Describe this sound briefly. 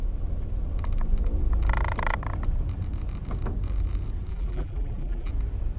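Steady low rumble of a moving car's engine and tyres on the road.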